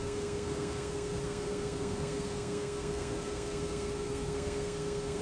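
Room tone: a steady single-pitched hum over low background hiss.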